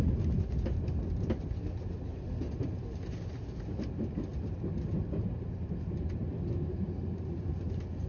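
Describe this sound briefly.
Inside a JR Central 383-series electric limited-express car while the train runs: a steady low rumble of wheels on rail, with a few short knocks from the track.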